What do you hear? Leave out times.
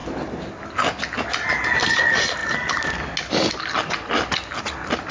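Eating sounds: chewing and many small clicks and clacks of grilled apple-snail shells and a toothpick against a plate.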